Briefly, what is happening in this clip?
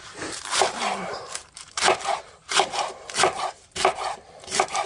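Kitchen knife chopping spring onions on a cutting board.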